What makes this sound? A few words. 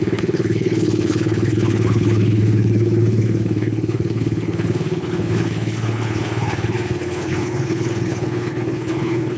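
vehicle engine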